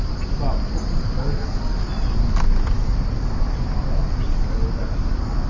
Albert St, Kingston, ON, Canada - Squirrels On My Roof
I saw a squirrel on the roof of my house so I went out to capture some of the ambience that the squirrel may hear while sitting there. I climbed out of my window onto the roof and recorded some audio.
Eastern Ontario, Ontario, Canada, 18 September 2021